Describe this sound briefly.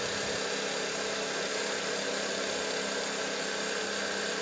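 Motorized spindle attachment on a metal lathe machining a fluted steel cutter, running with a steady high whine.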